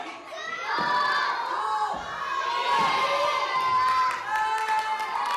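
A hall full of children shouting and cheering together, many high voices in long calls that swell about half a second in and keep going.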